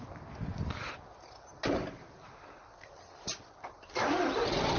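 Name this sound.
truck engine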